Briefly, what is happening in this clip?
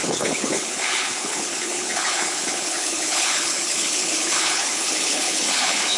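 Steady hiss of escaping steam from the LNER B1 class 4-6-0 steam locomotive 61306 Mayflower.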